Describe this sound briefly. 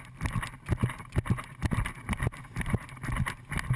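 Rapid, rhythmic thumping and rattling of a dog-mounted action camera jolting with a Rhodesian ridgeback's running strides, over wind on the microphone and a sport motorcycle's engine.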